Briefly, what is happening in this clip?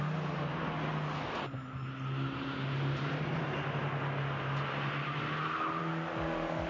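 Small turbocharged four-cylinder hot hatchbacks, a Fiat 500 Abarth and a Ford Fiesta ST, driving a winding road with a steady engine note over road and wind noise.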